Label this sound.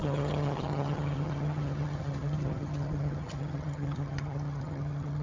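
car engine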